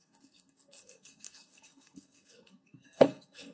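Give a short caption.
Nearly dry paintbrush bristles scratching over an earthen idol's surface in quick short strokes.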